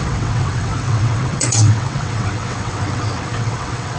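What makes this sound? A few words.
computer mouse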